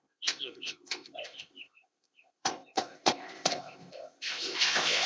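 A piece is rubbed by hand over a punched sheet-metal grater in short scraping strokes, about three a second. Near the end comes one longer, louder rasping stroke lasting about a second.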